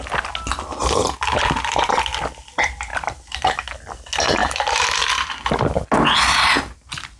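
Close-up mukbang eating and drinking sounds: swallows from an iced drink, then chewing and slurping of braised chicken and glass noodles. It is a run of small wet clicks and mouth noises, with two louder slurps in the second half.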